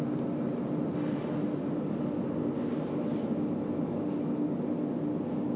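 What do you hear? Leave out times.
A steady, even background drone with a constant low hum, like a running machine or vehicle.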